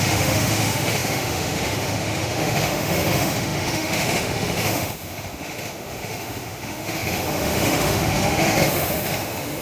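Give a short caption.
Diesel locomotive sounding its air horn in two blasts.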